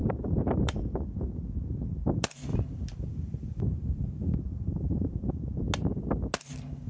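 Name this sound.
rifle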